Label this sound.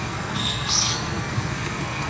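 bird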